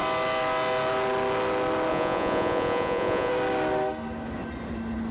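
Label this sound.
train horn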